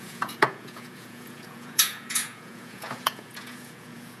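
Light metallic clicks and clinks of parts being handled on a motorcycle CV carburetor: the aluminium diaphragm cover and metal straight edges knocking against the carb body. A few sharp ticks, with two louder clattering clinks about two seconds in.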